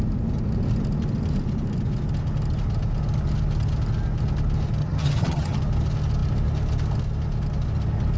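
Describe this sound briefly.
MCI D4500CT motorcoach cruising at highway speed, heard from inside the passenger cabin: a steady low engine drone mixed with road noise.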